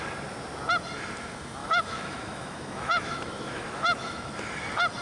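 Canada goose honking, a short call repeated evenly about once a second.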